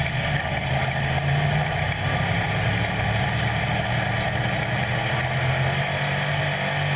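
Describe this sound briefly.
Street stock race car's engine heard from inside the cockpit at racing speed, its pitch climbing and falling again and again as the throttle is opened and lifted, over a steady roar of wind and tyre noise.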